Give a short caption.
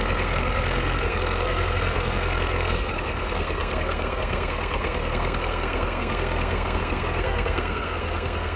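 T-40 tractor's diesel engine running at a steady speed while the tractor works through deep snow.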